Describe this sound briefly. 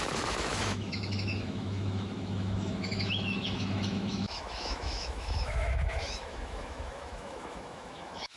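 Outdoor garden ambience in short cuts.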